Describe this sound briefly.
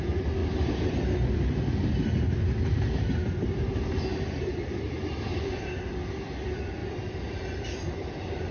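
Double-stack intermodal well cars of a freight train rolling past at close range: a steady low rumble of wheels on rail with a thin steady tone over it and a few sharp clicks.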